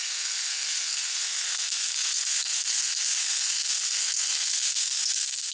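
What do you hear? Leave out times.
Sliced onion, green onion and mushrooms frying in hot oil in a wok.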